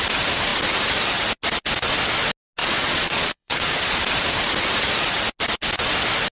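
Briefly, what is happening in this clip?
Television static.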